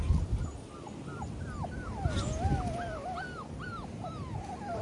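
Six-week-old XL pit bull puppies whining and yipping: many short rising-and-falling cries, several overlapping, with one longer wavering whine about two seconds in.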